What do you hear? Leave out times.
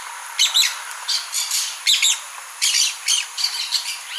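Blaze-winged parakeets calling.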